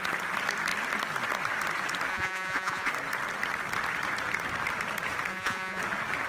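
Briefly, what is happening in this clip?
Theatre audience applauding at a curtain call.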